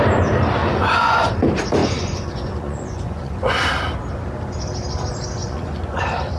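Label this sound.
breathing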